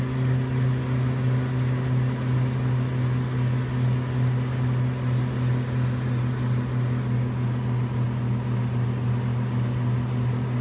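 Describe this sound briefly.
DHC-6 Twin Otter's Pratt & Whitney PT6A turboprops and propellers droning steadily in cruise, heard inside the cabin, with a low propeller hum and a slight waver in loudness.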